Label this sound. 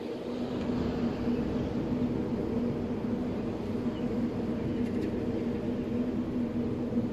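traffic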